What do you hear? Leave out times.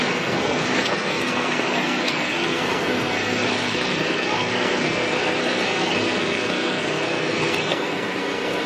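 A small engine running steadily with a constant pitch.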